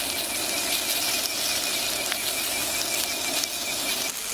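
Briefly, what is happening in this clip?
Sausages and vegetables sizzling on a steel camp griddle plate, a steady hiss.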